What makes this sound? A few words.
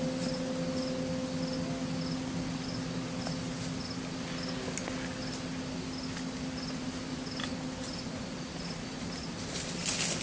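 cricket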